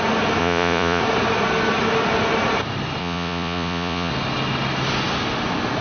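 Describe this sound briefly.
Steady mechanical hum of CNC machining centres running in a machine shop, with a few held tones over a noisy background.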